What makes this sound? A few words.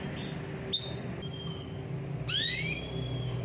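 canary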